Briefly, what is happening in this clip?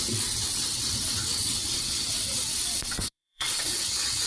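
Steady hiss.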